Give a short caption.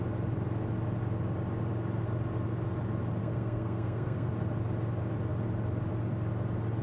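Single-engine light aircraft's piston engine and propeller running steadily at climb power, heard from inside the cabin as a constant low drone.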